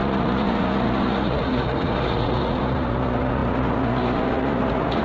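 Car engine and road noise heard from inside the cabin, recorded loud and overdriven. The engine's pitch climbs slowly, drops about a second in, then holds and climbs again.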